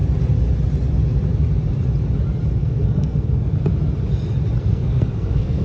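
Steady low rumble of an airliner cabin in cruise flight: engine and airflow noise heard from inside the plane.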